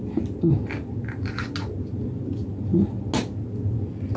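Plastic Easter eggs and a plastic bag being handled: soft rustling and small clicks, with one sharp click a little after three seconds in.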